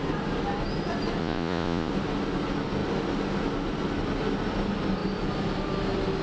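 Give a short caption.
Inside a 2011 Gillig Advantage transit bus under way: the engine and driveline hum steadily under road noise.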